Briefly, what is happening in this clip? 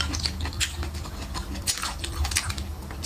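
Close-miked eating of a bowl of noodles with chopsticks: wet chewing and slurping, full of irregular small sharp clicks and smacks.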